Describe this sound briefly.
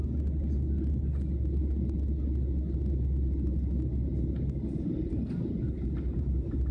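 Jet airliner cabin noise heard from a window seat while climbing through cloud after takeoff: a steady low rumble of the engines and rushing air.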